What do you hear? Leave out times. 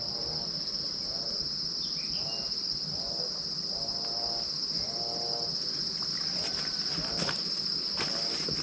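Insects trilling: one unbroken high-pitched chorus.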